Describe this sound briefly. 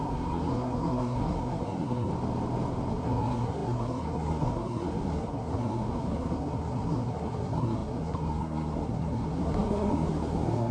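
Cessna 172's piston engine and propeller droning steadily, heard inside the cabin with airflow noise, on approach to landing.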